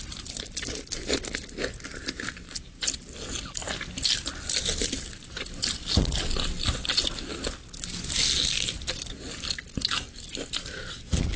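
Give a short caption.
Close-miked eating sounds: crunching, biting and chewing, with many irregular sharp clicks and mouth noises. The meal is spicy beef ribs, stir-fried water spinach and raw petai beans with rice.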